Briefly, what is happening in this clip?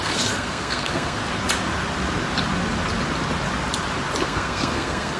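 Close-up chewing of corn on the cob: faint, scattered wet mouth clicks and kernel crunches.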